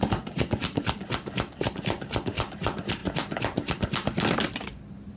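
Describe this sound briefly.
Tarot deck being shuffled by hand.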